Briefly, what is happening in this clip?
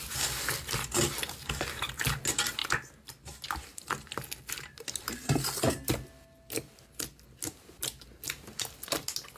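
Hands pressing and kneading a crunchy iceberg slime.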